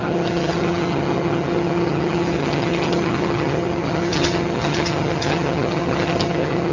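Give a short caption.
Heuliez GX 317 city bus heard from inside the cabin while under way: a steady diesel engine and drivetrain drone with a humming tone.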